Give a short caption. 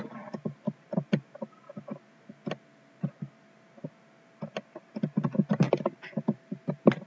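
Typing on a computer keyboard: irregular clusters of keystroke clicks with short pauses between them, over a faint steady hum.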